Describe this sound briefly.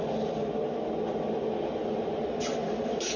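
Steady mechanical hum of a running motor or blower.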